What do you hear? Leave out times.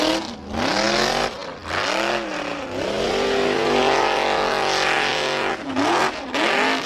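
Off-road hill-climb buggy's engine revving hard under load as its paddle tyres dig into loose gravel on a steep climb.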